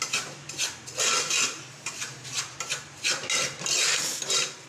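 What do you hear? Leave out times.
Slotted steel spoon stirring and scraping semolina roasting in ghee around an aluminium pot: rapid, continuous scrapes and clinks of metal on metal.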